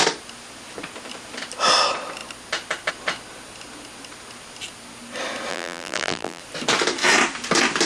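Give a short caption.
Irregular knocks, clicks, scuffs and rustling of a person making their way in through a dark cellar entry, with bumps against wooden boards and handling noise.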